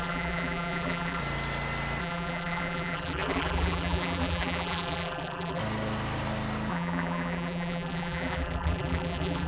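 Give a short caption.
Engine of a red walk-behind commercial lawn mower running steadily.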